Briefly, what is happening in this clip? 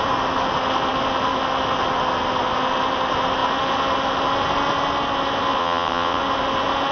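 Electric motor and propeller of a C1 Chaser 1200 mm flying wing in flight, close to the onboard camera: a steady humming drone with a whine of several tones.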